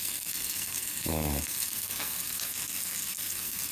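Ribeye steaks frying in a skillet of foaming butter with garlic and thyme: a steady sizzle with scattered crackling pops.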